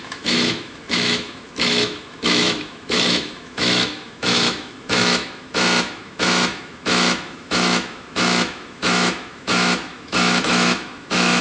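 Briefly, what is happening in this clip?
The vibratory pump of a De'Longhi Lattissima One Nespresso machine running in its descaling cycle.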